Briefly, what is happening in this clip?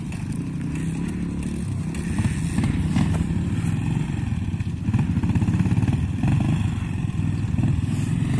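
Off-road motorcycle engine running and revving unevenly as a dirt bike works its way up a steep climb, swelling louder in places.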